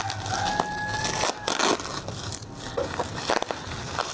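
Plastic bubble wrap crinkling and crackling as hands squeeze and pull at it to unwrap a package, with many sharp irregular crackles.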